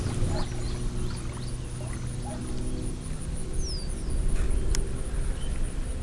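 Wind buffeting the microphone with a steady low rumble, under the faint whir of a cheap baitcasting reel being cranked to retrieve a lure. The whir starts and stops as the handle is turned. A brief high falling chirp comes just before four seconds in.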